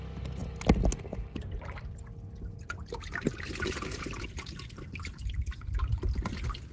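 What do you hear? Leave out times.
Water splashing and dripping in irregular spurts and clicks.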